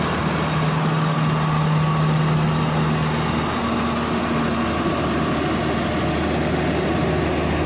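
Kubota engine of a homemade tracked rotary tiller running steadily as the machine tills a wet rice paddy, a continuous low engine hum.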